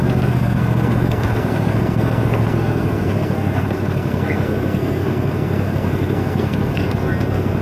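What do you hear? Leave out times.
Ride-on miniature railway train rolling along the track: a steady rumble with many small clicks from the wheels on the rails.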